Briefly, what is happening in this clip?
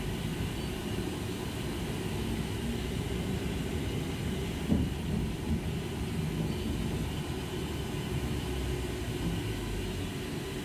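A TrolZa-62052.02 electric trolleybus on the move, heard from inside the cabin: a steady low running rumble with a faint whine.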